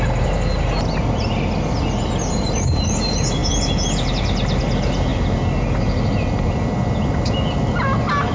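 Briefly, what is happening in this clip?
Wild turkey toms gobbling several times while strutting in display. Small songbird chirps and a steady low background noise run underneath.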